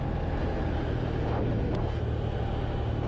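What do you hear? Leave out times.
Tracker ATV engine running under way as it is ridden.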